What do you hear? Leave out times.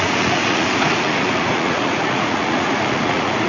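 Steady rushing of a rocky stream cascade, with whitewater pouring over and between boulders.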